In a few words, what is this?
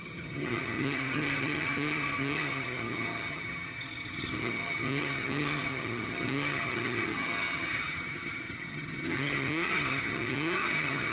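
quad engine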